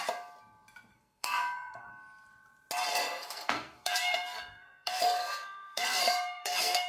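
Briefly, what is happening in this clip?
A spatula knocking and scraping against a black metal wok as the stir-fry is tipped out onto a plate.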